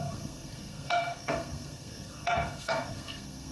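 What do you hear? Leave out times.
Wooden spatula knocking against a nonstick wok as it turns pieces of Chinese sausage, about seven short ringing knocks, some in quick pairs, over a faint steady sizzle of the sausage frying in its own fat without added oil.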